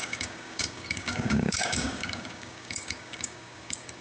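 A steel pick chipping and scraping ceramic insulating beads off the terminal ends of an espresso machine's heating element: a run of small, irregular clicks and scrapes of metal on ceramic and metal.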